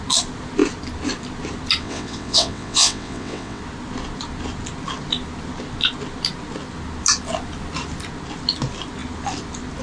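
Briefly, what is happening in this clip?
Close-miked eating sounds: irregular short, sharp wet clicks and smacks from chewing and from fingers squishing rice and mutton curry gravy on a steel plate. A faint steady low hum runs underneath.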